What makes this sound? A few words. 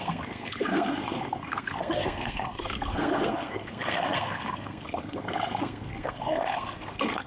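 kayak paddle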